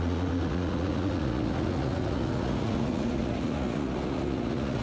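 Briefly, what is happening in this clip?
Go-kart engine running loudly, its pitch repeatedly rising and falling as the kart accelerates and slows.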